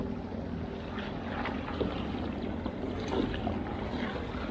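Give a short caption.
Water lapping and splashing around a kayak, with scattered small splashes and knocks, while a hooked fish is brought alongside to the landing net.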